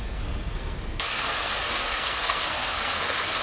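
A low rumble, then, about a second in, the steady splashing hiss of a tiered stone fountain pouring into its basin starts abruptly.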